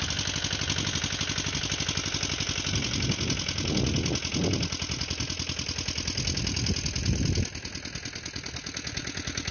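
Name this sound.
tractor engine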